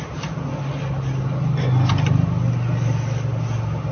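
Toyota Innova Zenix hybrid's engine running with the car stopped, heard inside the cabin as a low steady hum that grows louder about one and a half seconds in. A few faint clicks sound over it.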